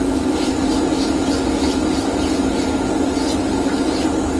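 Steady hum of a portable induction hob's cooling fan, with faint irregular soft ticks as a fork stirs a cream sauce in the pan.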